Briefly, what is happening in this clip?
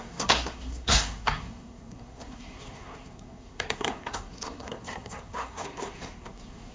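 Small clicks, scrapes and taps of a precision screwdriver and fingers working the tiny screws of a smartphone's internal metal bracket.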